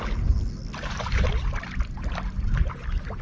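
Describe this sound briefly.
Hooked rainbow trout splashing and sloshing at the water's surface as it is reeled in toward the bank.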